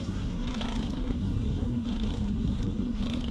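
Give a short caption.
Calico cat purring steadily as it is stroked on the head and neck: a close, continuous, contented purr.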